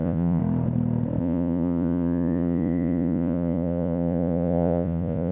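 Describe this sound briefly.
Motorcycle engine running steadily while riding on a wet road.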